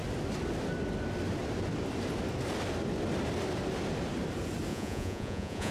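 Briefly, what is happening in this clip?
Freight train cars rolling past at close range: a steady loud rumble with clattering wheels, scattered clanks, and brief faint wheel squeals.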